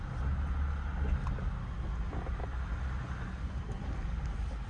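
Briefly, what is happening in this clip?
A vehicle running while driving: a low, steady engine and drivetrain rumble with some wind noise on the microphone and a few light knocks.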